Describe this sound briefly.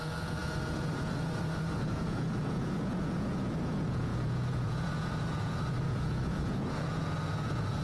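Syma X8 quadcopter's motors and propellers running steadily in flight, heard close up from a camera on the drone itself. The buzz holds a few steady tones whose pitch wavers and shifts a little as the throttle changes.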